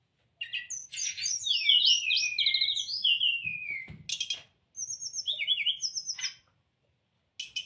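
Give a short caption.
Brown-chested jungle flycatcher singing: a rapid, varied run of high chirps, whistles and slurred notes.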